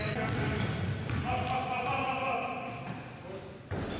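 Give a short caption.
Live basketball game sound in a large gym: a basketball bouncing on the court, sneakers squeaking on the floor and players shouting, all echoing off the hall.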